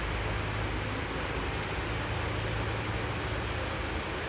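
Heavy rain pouring down in a steady, even hiss, with water running over a flooded road.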